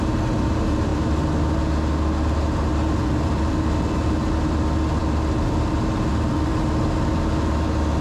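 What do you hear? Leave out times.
Small single-engine bush plane in flight, heard from inside the cabin: a loud, steady engine and propeller drone.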